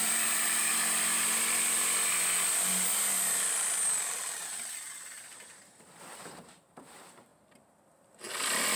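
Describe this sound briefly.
Corded jigsaw running and cutting through a thin plywood sheet.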